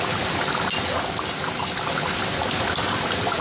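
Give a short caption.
Chicken curry in a large metal kadai being stirred and ladled, liquid pouring and sloshing under a steady hiss.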